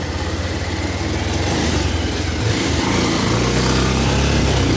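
Motorcycle engine running with a steady low pulsing note as it rides over a rough gravel road, growing louder from about three seconds in.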